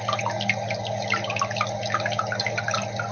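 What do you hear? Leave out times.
Aquarium water bubbling and trickling, with air bubbles rising and popping at the surface in a fast, irregular patter, over a steady low hum.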